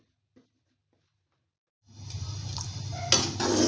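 Silent at first; about halfway through, a steady hiss with a low hum begins. About a second later a metal slotted spoon knocks against the aluminium pot and stirs rice through boiling water, with a rough scraping, sloshing clatter.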